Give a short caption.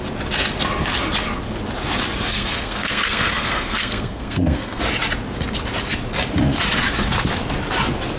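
Paper rustling and crinkling as a booklet's pages are handled, in quick irregular crackles.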